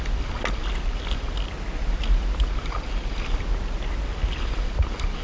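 Paddle strokes dipping and splashing beside an inflatable canoe, over a steady low rumble. A single sharp knock comes about a second in, and a duller thump near the end.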